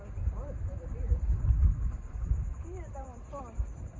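Steady, high-pitched insect chorus with a fast, even pulse, over a low, uneven rumble.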